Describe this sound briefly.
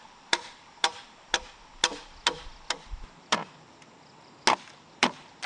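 Jungle knife chopping green bamboo poles.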